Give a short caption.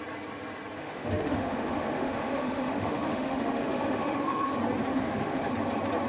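Benchtop metal lathe (LM-250-IM mini lathe) running steadily while taking a final finishing cut on a hammer handle.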